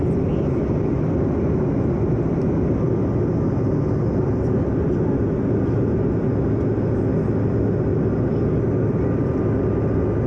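Regional jet airliner cabin noise in flight, heard from a window seat: a steady low rush of engines and airflow. A faint thin steady tone joins in about two and a half seconds in.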